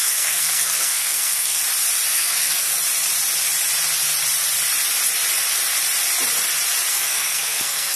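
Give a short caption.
Wet, freshly washed amaranth (tandulja) leaves dropped into hot oil in a steel kadhai.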